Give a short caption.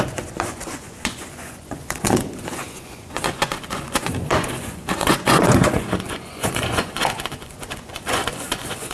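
Stiff plastic splash shield and wheel-well liner being handled and fitted: irregular crinkling, scraping and sharp clicks as the panel is worked into place and push-in retaining clips are pressed home. A few louder knocks stand out.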